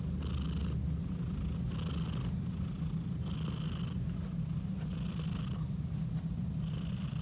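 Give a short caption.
Blue point British Shorthair cat purring steadily, close to the microphone.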